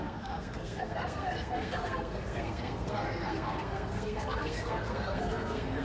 Soundscapes > Indoors
People-Talking-Ambience
Group of people in public space talking simultaneously. Can create the illusion of being in a busy public setting.